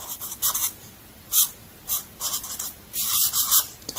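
A black felt-tip pen drawing on squared notebook paper: faint, short strokes of the tip across the page at irregular intervals.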